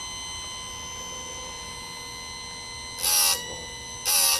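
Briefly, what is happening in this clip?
Electric chainsaw sharpener's grinding-wheel motor running with a steady high whine.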